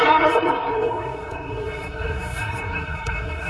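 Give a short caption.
Diesel switcher locomotive, a 750 hp Lima LS-750, running with a low, steady rumble. It sounds its air horn in two long blasts of a chord.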